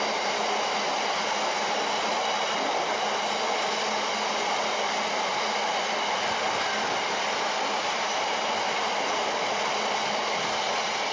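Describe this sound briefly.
Freight train of open box wagons passing close by on the rails.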